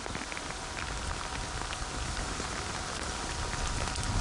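Outdoor ambience: a steady hiss scattered with many small ticks, with a low rumble growing toward the end.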